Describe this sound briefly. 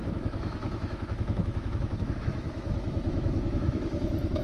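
Adventure motorcycle's engine running steadily at low speed, a dense fast pulse of firing strokes.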